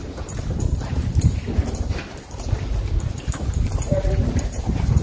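Irregular clopping steps on stone paving over a steady low rumble, with a voice briefly heard near the end.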